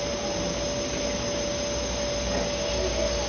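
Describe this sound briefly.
Steady low electrical hum with a thin, faint steady tone and no room sound, the self-noise of the recording equipment over a blank gap in the recording.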